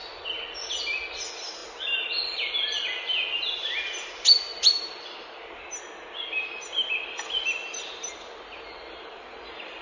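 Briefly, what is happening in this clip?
Several songbirds chirping and singing in overlapping bursts, with a few sharp, loud chirps, over a steady background noise.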